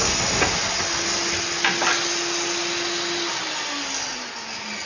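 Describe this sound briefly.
Benchtop table saw ripping a long reclaimed-wood board: steady motor whine with the rasp of the blade cutting, the pitch sagging slightly under load and recovering.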